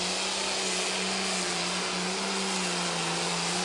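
A pulling tractor's engine running flat out under load during a pull, a loud, steady high-revving note that holds the same pitch throughout.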